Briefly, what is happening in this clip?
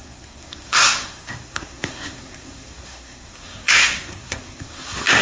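Plastic opening pick clicking and snapping against the edge of a smartphone as it is worked around the seam to pry the screen from the frame.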